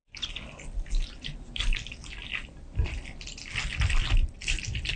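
Chopsticks stirring and lifting saucy mala xiang guo, with glass noodles and tofu skin, on a plate. A run of irregular wet, sticky sounds starts about a third of a second in.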